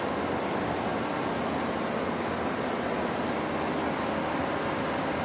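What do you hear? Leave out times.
High-speed embroidery machine running, a loud, steady mechanical noise.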